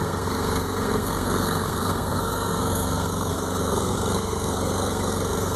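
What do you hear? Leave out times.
An engine idling steadily, a constant hum that does not change.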